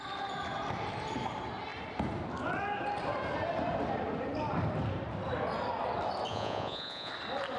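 Several voices calling out over one another in a large gymnasium hall, with a basketball bouncing on the wooden court floor.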